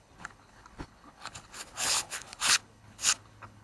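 Handling noise: a sleeve rubbing and scraping against the drone's onboard camera microphone as the drone is carried by hand. It comes as several short rustling bursts, the loudest about two seconds in.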